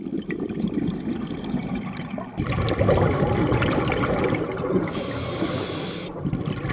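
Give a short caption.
Scuba regulator breathing heard through an underwater camera housing.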